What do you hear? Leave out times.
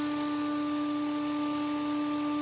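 A loud, steady machine hum: one strong low tone with several fainter higher overtones.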